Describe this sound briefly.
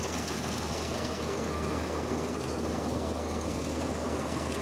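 Combine harvester running steadily while cutting ripe paddy: a loud, continuous engine hum with the mechanical din of the cutting header and threshing works.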